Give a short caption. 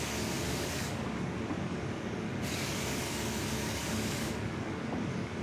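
Industrial wide-belt panel sander running steadily as a wood board is fed through.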